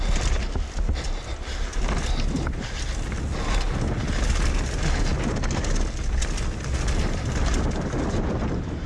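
Mountain bike descending fast over a rough dirt and stone trail: wind buffeting the camera microphone, tyres running over loose ground, and a constant clatter of small knocks and rattles from the bike over the bumps.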